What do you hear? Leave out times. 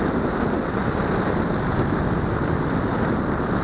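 Steady rush of air and propeller noise on the onboard camera's microphone of a Zagi flying-wing RC plane in flight. A faint high motor whine wanders up and down in pitch.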